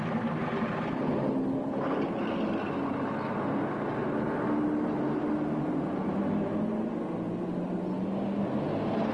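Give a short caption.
Heavy diesel bus engine running steadily.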